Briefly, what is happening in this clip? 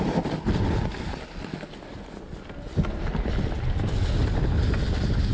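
Wind buffeting the camera microphone, mixed with the rattle and tyre noise of a mountain bike on rough singletrack.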